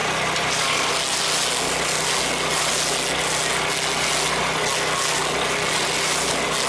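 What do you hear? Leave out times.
Power King stump grinder running steadily as its cutter wheel grinds into a two-year-old ash stump.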